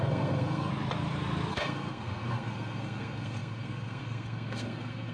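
A motor vehicle engine running steadily in the background and gradually fading, with a single sharp knock about one and a half seconds in and a couple of fainter clicks.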